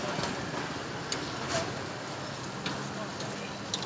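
Street-side ambience at a charcoal grill: steady traffic noise and background voices, with scattered sharp pops and crackles from skewered meat and quail grilling over charcoal.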